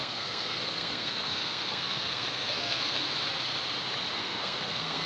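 Steady rushing, splashing water as cars and a motorcycle drive through floodwater on a flooded street. A faint low engine hum comes in near the end.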